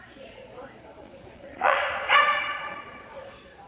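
A dog barks twice about two seconds in, half a second apart. The second bark is the louder and is drawn out, fading over about a second.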